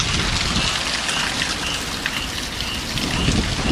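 Hurricane wind and heavy rain, a steady rushing noise, with gusts buffeting the microphone as a low, fluctuating rumble.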